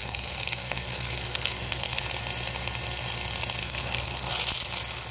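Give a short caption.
Electric arc welding on steel plate.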